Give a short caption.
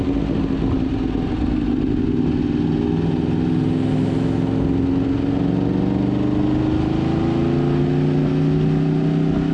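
Superbike engine under way, its note slowly rising and falling with the throttle, over a steady low rumble.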